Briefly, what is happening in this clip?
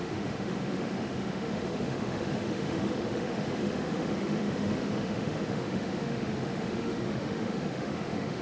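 Single-engine piston airplane's engine and propeller, heard from inside the cockpit as a steady droning hum under a constant rush of air noise, on final approach to land.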